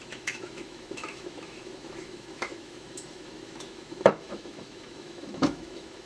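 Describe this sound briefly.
Stainless steel pan clinking and knocking on the stove as olive oil is swirled across it.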